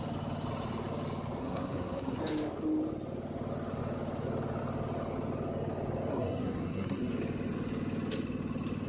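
A small engine idling steadily, with a brief pitched sound about two and a half seconds in.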